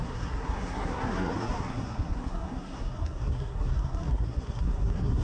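Wind buffeting the microphone of a camera on a moving bicycle, a steady low rumble, with the hiss of the tyres rolling on wet tarmac.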